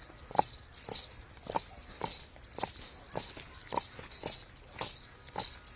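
Horse's hooves striking a gravel road in a slow, high-stepping trot: regular knocks about two a second. A high, pulsing chirring runs behind them.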